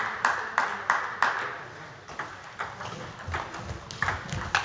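Table tennis rally: the ball clicking off bats and table about three times a second, each click ringing briefly in the hall, stopping about one and a half seconds in. After that, fainter, scattered ball clicks from rallies at neighbouring tables.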